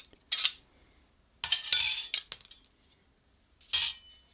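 Bicycle chainrings and their chainring bolts clinking as the rings are handled and lifted off the spider. There is a clink about half a second in, a longer clatter around two seconds in, and another clink near the end.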